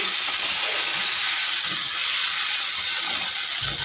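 Dosa frying on a hot tawa, a steady sizzling hiss. A brief low knock comes near the end.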